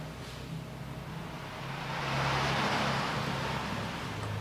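A low, steady motor-vehicle hum, with a rush of noise that swells about halfway through and then fades.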